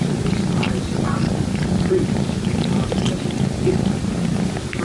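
Kitten purring faintly and steadily, with a few faint clicks over it.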